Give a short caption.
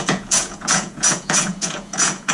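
Ratchet wrench clicking as a bolt holding the horn bracket is loosened.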